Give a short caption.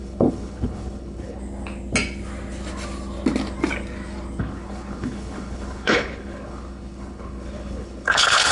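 Dishes and utensils being handled in a kitchen: scattered light clinks and knocks.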